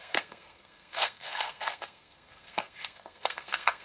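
A paper coffee bag being cut open across its top with a small blade and handled. There are a few short scrapes and crinkles, a longer rustling cut a little over a second in, and light ticks near the end.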